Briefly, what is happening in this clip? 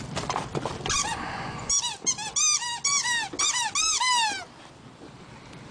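Squeaker in a Christmas-cracker dog toy being chomped by a Border Collie.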